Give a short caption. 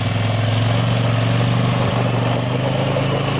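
2006 Polaris Sportsman 450 ATV's single-cylinder four-stroke engine running while the quad is ridden, its pitch rising and falling with the throttle.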